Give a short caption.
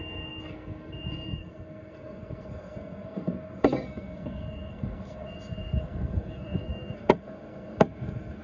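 Construction machinery engine running steadily, with short high beeps coming and going.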